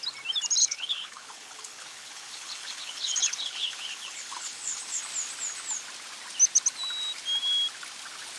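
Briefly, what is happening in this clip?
Small birds chirping and calling in short, scattered phrases.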